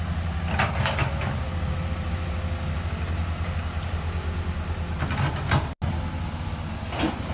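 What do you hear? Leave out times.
Excavator's diesel engine running steadily, with a few short sharp metallic clanks from the working machine.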